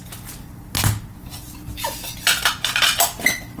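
Clear plastic trading-card holders clicking and knocking as cards are handled and set down in a row: one sharp click about a second in, then a quicker run of small clicks and light rustling.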